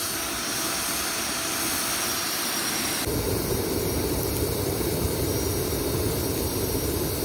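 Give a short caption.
A small handheld fire-starting device hissing steadily as it is aimed into a fire bowl of logs to get the wood burning.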